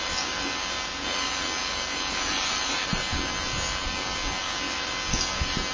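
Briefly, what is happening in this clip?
Steady electrical hum and hiss of the recording background.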